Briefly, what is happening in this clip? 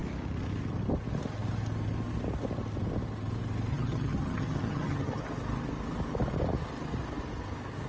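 Motorcycle engine running while riding over a rough dirt road, with wind rushing over the microphone. A few sharp knocks from bumps come through.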